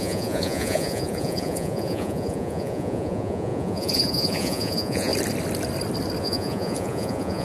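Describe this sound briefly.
Steady rush of river water at the bank, with a faint high steady tone that comes and goes and a couple of small clicks.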